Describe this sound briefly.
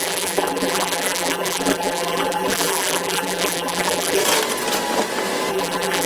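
Mini excavator engine running steadily.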